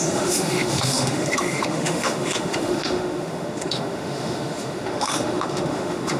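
Playing cards being handled on a playmat: scattered small clicks, taps and rustles at irregular intervals, over a steady low hum.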